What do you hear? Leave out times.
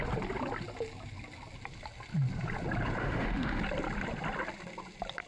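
Scuba diver breathing through a regulator underwater. Loud gurgling surges of exhaled bubbles alternate with a shorter hissing inhale, about three breaths in all.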